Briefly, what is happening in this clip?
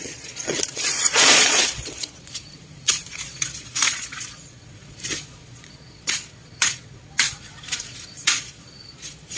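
Machete chopping dry corn stalks.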